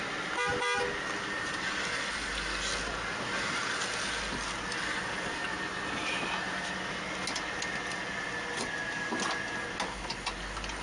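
Lincoln Town Car's horn honked twice in quick succession, about half a second in, over the steady idle of its 4.6-litre V8. A few short clicks and knocks follow later.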